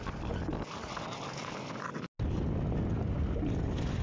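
Wind buffeting a phone microphone over the low rumble of a safari vehicle on the move. The sound cuts out for a moment about two seconds in and returns at once.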